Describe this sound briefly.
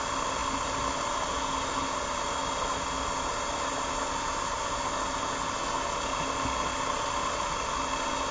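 Steady underwater hiss of a flowing stream, heard through a submerged camera, with a faint constant hum and no distinct knocks or clicks.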